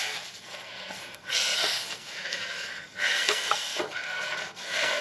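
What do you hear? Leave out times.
Rubber exhaust hanger being pried and worked off its metal hanger rod.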